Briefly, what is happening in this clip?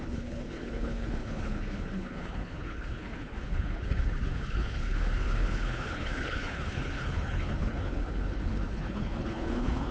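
A car going by on a city street.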